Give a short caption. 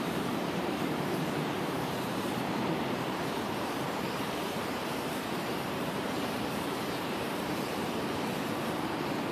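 Steady, loud rushing noise at a blast furnace tap hole, with the tap hole machine working at the hole and flame spraying out.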